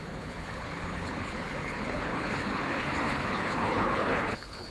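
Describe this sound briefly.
Outdoor street ambience, a rushing haze of traffic noise.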